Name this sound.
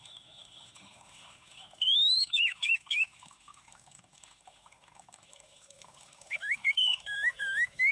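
thrush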